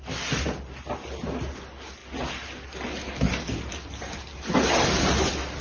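Clear plastic packaging rustling and crinkling as it is pulled off a framed print, in a few bursts, the longest a little under five seconds in.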